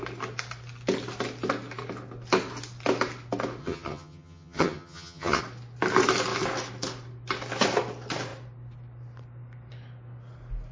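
Sharp metallic clicks and clatter of a Savage .308 bolt-action rifle being handled and its bolt worked open, a quick run of knocks that dies down about eight and a half seconds in.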